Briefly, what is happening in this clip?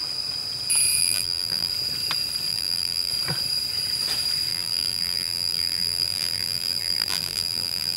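Insects droning steadily at one high pitch, with short chirps repeating and scattered sharp clicks.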